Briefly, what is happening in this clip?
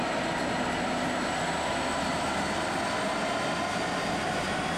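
Freightliner Class 66 diesel locomotive, with its EMD two-stroke V12 engine, passing with a container freight train.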